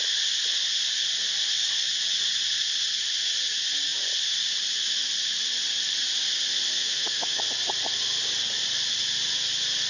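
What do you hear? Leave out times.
Steady, unbroken high-pitched insect chorus.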